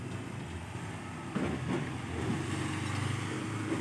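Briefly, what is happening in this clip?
Motorcycle engines humming as scooters ride past, with scattered sharp metal clinks of hand tools being handled.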